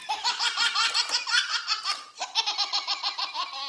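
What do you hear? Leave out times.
A baby laughing hard in long runs of rapid, high-pitched belly laughs with short breaks.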